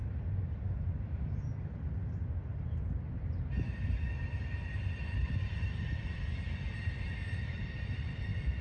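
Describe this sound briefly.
Double-stack intermodal freight train rolling past with a steady low rumble of its cars.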